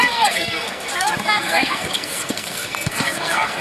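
Background talk from players and spectators, with irregular thumps of basketballs bouncing on the court.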